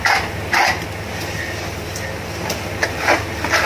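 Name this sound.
dog brush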